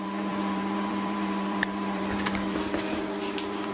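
Cookworks microwave oven running, a steady hum, with a few faint ticks over it.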